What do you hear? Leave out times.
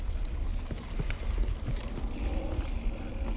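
Mountain bike ridden over a rough dirt trail, knocking and rattling irregularly as it rolls over roots and rocks, with a steady wind rumble on the microphone.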